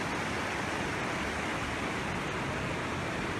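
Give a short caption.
Fast mountain river rushing over boulders: a steady, unbroken rush of whitewater.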